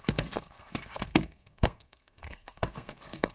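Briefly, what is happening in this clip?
Close-miked unboxing of Kinder Joy eggs: crinkling and tearing of the eggs' foil wrappers and of the cardboard box, in irregular rustles with sharp clicks between them.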